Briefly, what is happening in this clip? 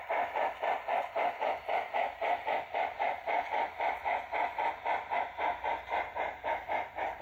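Simulated steam-locomotive exhaust chuffing from a SoundTraxx WOW Sound decoder in an On3 model steam engine, heard through the model's small speaker.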